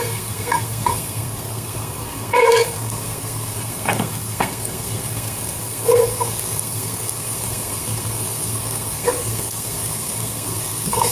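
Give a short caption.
Garlic and sliced onion sizzling in olive oil in a pot, stirred with a wooden spoon that knocks and scrapes against the pan now and then.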